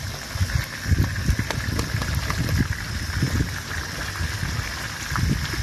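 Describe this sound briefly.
Open wood fire crackling and hissing under a frying pan of fish, with a whole fish roasting directly on the embers; sticks scrape and knock as the fire is poked. Irregular low rumbling runs underneath.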